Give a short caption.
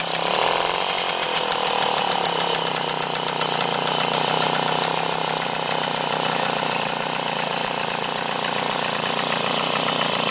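Cordless drill spinning over a Puch Maxi moped's 49 cc two-stroke engine with a steady whine.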